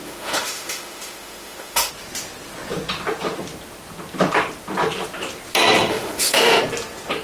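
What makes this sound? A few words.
ratchet wrench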